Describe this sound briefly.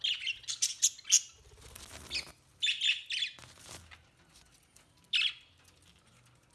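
A flock of budgerigars chattering: bursts of rapid high chirps and warbles from many birds at once, broken by brief lulls.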